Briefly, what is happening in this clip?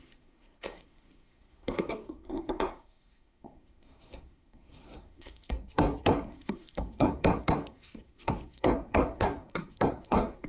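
Mallet tapping a wood-carving gouge into laminated skateboard-deck plywood.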